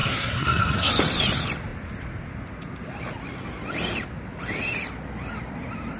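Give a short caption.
Axial SCX10 RC crawler's electric motor and gear drive whining in repeated throttle bursts, the whine wavering and rising in pitch.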